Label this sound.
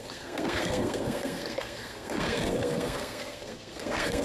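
lawnmower starter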